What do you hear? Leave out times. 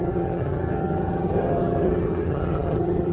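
Porsche 911 GT3's naturally aspirated flat-six at full throttle, heard from inside the cabin over steady road and tyre noise.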